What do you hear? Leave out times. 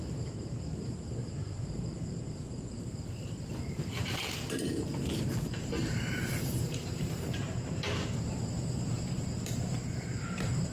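Hand-tool and circuit-board handling noises from a fuse replacement on an inverter air-conditioner board.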